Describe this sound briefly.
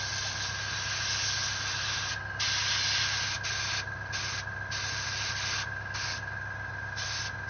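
Airbrush spraying paint onto a small model part.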